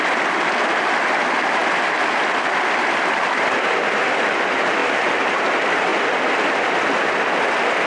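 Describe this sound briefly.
Shallow mountain creek running over rocks: a steady rush of water.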